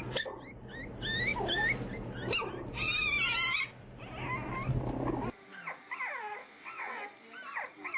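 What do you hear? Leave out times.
A litter of Pomeranian puppies yipping and whimpering, many short high squeaky cries over a steady low hum.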